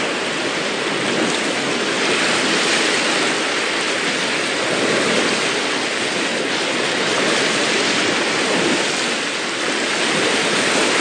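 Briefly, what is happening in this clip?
Ocean waves washing onto a beach.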